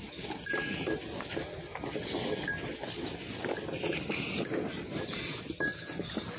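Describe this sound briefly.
Black Holstein bull eating loose grain feed from a trough: irregular rustling and knocks, with light metallic clinks now and then.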